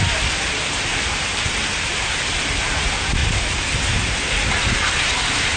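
Steady rain falling on a wet paved pier, an even hiss, with a brief low thump about three seconds in.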